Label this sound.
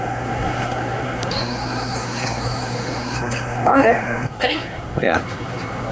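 ambient noise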